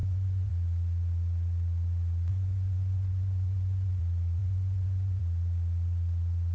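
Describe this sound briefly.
A steady, low sine tone held at one pitch: the vibration signal driving the cymatics experiment, here exciting a molten blob of kaolin.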